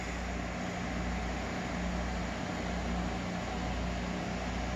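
Steady mechanical hum and hiss of running ventilation equipment, with a constant low hum tone and a deeper rumble underneath.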